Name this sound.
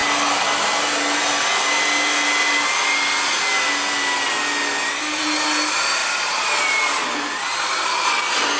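machine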